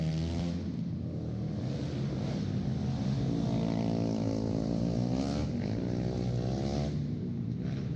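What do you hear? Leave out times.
Several racing quads (sport ATVs) lapping a dirt track. Their engines repeatedly rev up and drop off through the turns, and several run at once with overlapping pitches.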